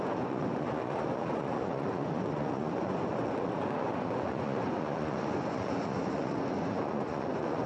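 Aprilia Tuono V4 1100 motorcycle ridden at speed: its V4 engine running steadily under dense wind and road noise.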